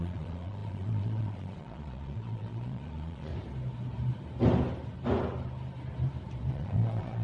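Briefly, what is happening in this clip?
A low, steady engine-like rumble that swells and fades.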